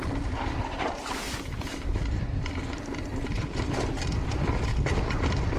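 Mountain bike descending a loose dirt trail at speed. Wind buffets the microphone while the tyres roll over dirt and the bike rattles with frequent clicks and knocks over the bumps.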